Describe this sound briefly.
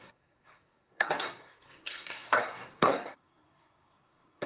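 Glass jars and plastic containers being handled and set down on hard surfaces: a series of sharp clinks and knocks in several quick clusters.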